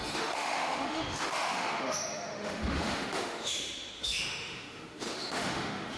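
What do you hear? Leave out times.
Squash rally: the hard rubber ball cracks off rackets and thuds against the front and side walls at an irregular pace, with sneakers squeaking on the wooden court floor, all echoing in a large hall. Spectators' voices murmur underneath.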